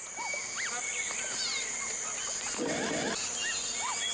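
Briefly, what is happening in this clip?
Insect-filled nature ambience: a steady high-pitched buzzing drone with scattered short chirps.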